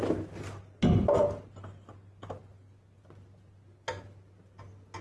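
A few scattered light clicks and knocks, the loudest about a second in, over a steady low hum.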